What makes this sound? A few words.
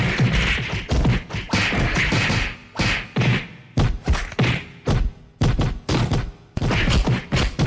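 camera handling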